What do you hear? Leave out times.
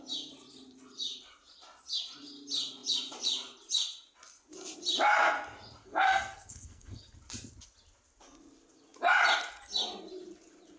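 Dogs barking in short calls.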